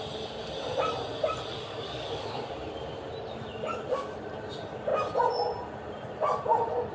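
A dog barking and yipping in short bursts, a few times early on and in quicker clusters in the second half, over a faint steady hum.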